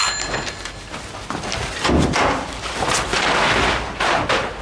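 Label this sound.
bell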